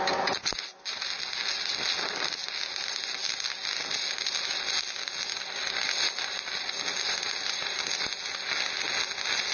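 Stick (arc) welding on steel: the arc strikes about half a second in, then crackles and sizzles steadily while a full weld bead is run, stopping just before the end.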